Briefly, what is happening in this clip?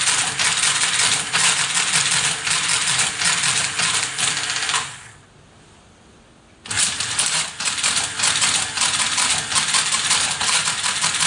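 SCM Hamann Automatic 505 electric mechanical calculator working through a multiplication, its motor-driven gears and mechanism clattering rapidly.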